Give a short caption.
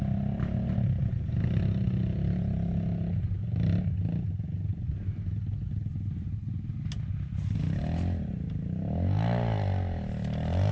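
RXF 150 pit bike's single-cylinder four-stroke engine being ridden hard.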